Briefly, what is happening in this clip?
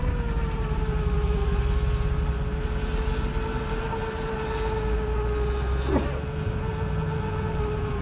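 Sur Ron electric dirt bike's motor and drivetrain whining under way, over wind and road rumble.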